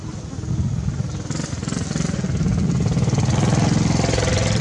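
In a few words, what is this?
vehicle engine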